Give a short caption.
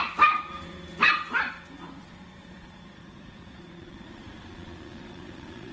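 Chihuahua puppy barking.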